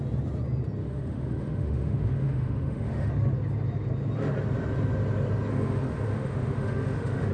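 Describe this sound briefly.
Mercedes-Benz O500U city bus's rear-mounted six-cylinder diesel engine running, heard from inside the bus.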